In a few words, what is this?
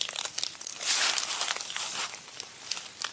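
footsteps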